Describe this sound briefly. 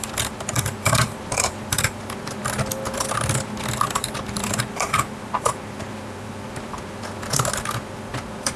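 Computer keyboard typing, faint: irregular short runs of keystrokes with pauses between them.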